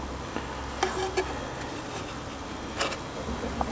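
A few faint, short clicks and taps from handling a plastic enclosure packed with electrolysis cell plates, over a low hum that stops a little under two seconds in.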